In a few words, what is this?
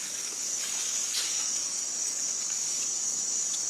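insects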